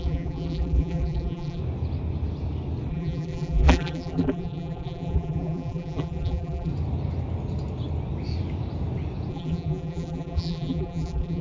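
Birds chirping faintly over a steady low rumble, with one sharp knock about three and a half seconds in.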